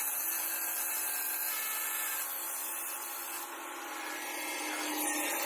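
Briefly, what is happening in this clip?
Angle grinder with a diamond blade cutting a granite slab.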